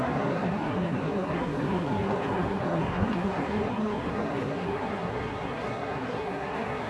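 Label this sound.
boat engine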